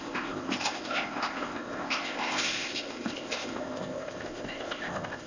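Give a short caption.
Reverse vending machine taking in aluminium drink cans.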